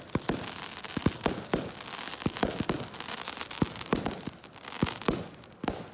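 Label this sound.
fireworks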